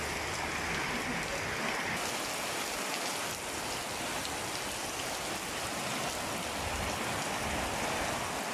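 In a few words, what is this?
rain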